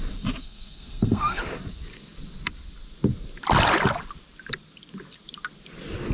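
A short splash in the water beside a kayak as a smallmouth bass is released, about three and a half seconds in, with a few light knocks before it.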